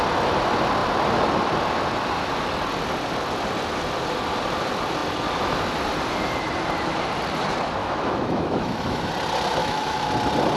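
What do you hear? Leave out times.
Go-kart engine running hard from the driver's seat.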